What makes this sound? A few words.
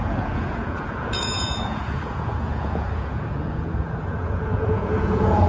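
traffic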